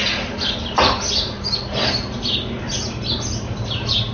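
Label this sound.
bird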